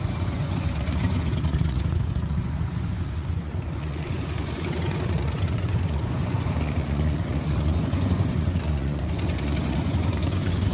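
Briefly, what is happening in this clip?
A long procession of cruiser and touring motorcycles riding slowly past one after another. Their engines make a continuous low rumble that rises and falls a little as each group of bikes passes close.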